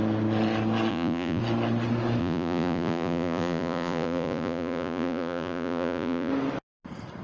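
A loud, steady engine drone from a passing motor, its pitch sinking slowly, cut off suddenly about six and a half seconds in.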